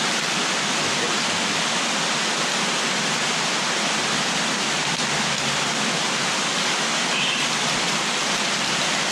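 Steady rushing of a creek flowing over rocks, an even hiss that does not change.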